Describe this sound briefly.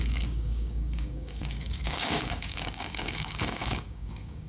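Hands handling packaged merchandise: bursts of paper and plastic packaging crinkling and rustling.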